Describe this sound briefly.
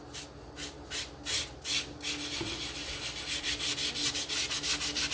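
Foam brush stroking wood stain onto a thin wooden frame.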